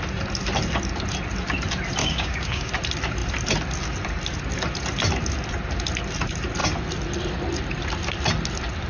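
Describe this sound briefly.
Water running in a thin stream into a stainless steel basin, a steady trickle with many irregular drips and splashes.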